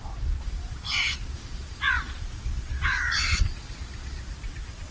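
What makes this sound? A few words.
crow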